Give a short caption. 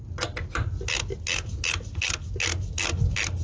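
Click-type torque wrench set to 150 foot-pounds clicking on a truck's lug nut: a few faint clicks.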